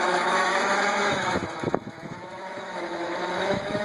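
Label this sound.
trailer dolly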